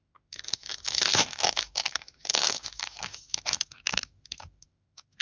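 Foil trading-card pack crinkling and tearing in the hands as it is pulled open, in irregular crackly bursts that stop shortly before the end.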